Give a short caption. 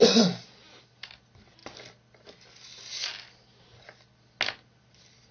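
Small metal jaw harp parts clinking and being handled on a workbench.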